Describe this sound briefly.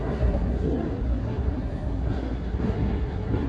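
Budd R32 subway train running through the station: a steady rumble of wheels on rails with clicking over the rail joints.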